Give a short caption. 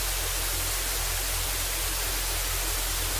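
Loud, steady static-like hiss with a low hum beneath it.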